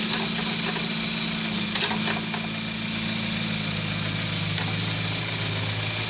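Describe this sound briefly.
Case mini excavator's diesel engine running steadily while its hydraulics lift and drive it up onto a flatbed truck.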